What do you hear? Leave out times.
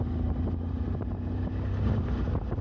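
Motorcycle engine running steadily while the bike is ridden along a road, heard close up from a phone mounted on the handlebar.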